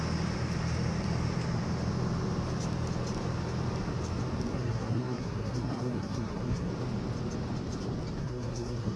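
Engine and road noise heard from inside a moving vehicle: a steady low engine hum under a haze of tyre and wind noise, with light clicking rattles in the second half.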